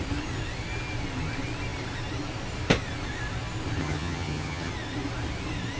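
3D printer stepper motors whining in repeated short rising-and-falling tones as the print head moves back and forth, over a steady fan hum. One sharp click a little over two and a half seconds in.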